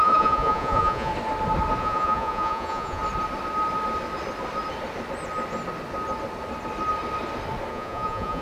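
Narrow-gauge steam locomotive sounding a long, steady two-note whistle over hissing steam, loudest at first and fading slowly. Birds chirp faintly in the second half.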